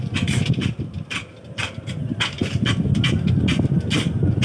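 A hoe scraping and chopping into a pile of sand in quick repeated strokes, about three a second, over a low rumble.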